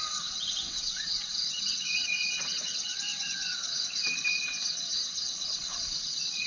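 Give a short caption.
Outdoor evening chorus.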